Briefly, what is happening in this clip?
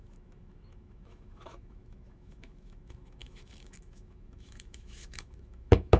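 Trading cards and clear plastic card holders being handled: faint rustling and sliding.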